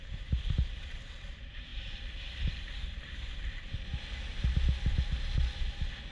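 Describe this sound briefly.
Skis hissing over groomed snow, with wind rumbling on the camera's microphone.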